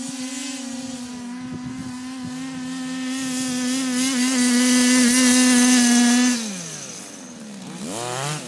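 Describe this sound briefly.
Small two-stroke petrol engine of a large-scale Baja RC buggy running at high revs, its note fading and returning as the car drives away and back.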